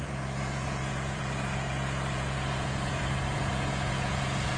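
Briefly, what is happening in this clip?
Swaraj 855 tractor's three-cylinder diesel engine working hard under heavy load as it hauls a loaded trolley, heavy enough to lift the tractor's front wheels. A steady low drone throughout.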